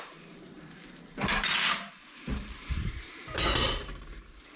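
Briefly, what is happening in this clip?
Frying pan and metal utensils clattering and scraping against a glass hob while a quesadilla cooks.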